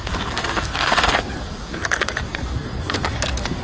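Wooden chopsticks tapping and scraping as sticky natto is stirred in its plastic tray and scraped into a stainless steel bowl. The clicks come in several short bursts.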